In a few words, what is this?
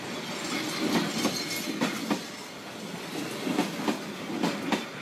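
train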